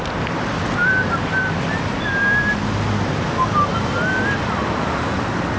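Steady street traffic noise, with birds chirping now and then in short whistled notes.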